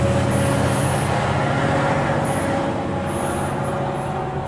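Caltrain commuter train pulling away, its MP36 diesel locomotive's engine running with a steady drone and a thin whine above it, slowly fading as the train recedes.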